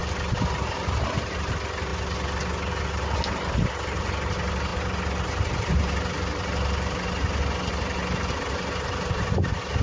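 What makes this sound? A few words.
car engine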